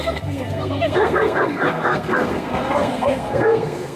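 Dog barking in a quick run of short, high yips, about six a second, starting about a second in, with one louder bark near the end.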